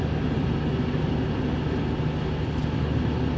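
Steady cabin noise of a Mini Cooper S R53 cruising at about 50 mph and 2000 rpm: the supercharged 1.6-litre four-cylinder hums evenly under road and tyre noise.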